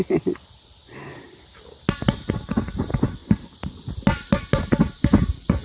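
Large inflated plastic play ball being knocked and bumped: three quick taps, then from about two seconds in a fast, uneven run of thumps with a hollow ring.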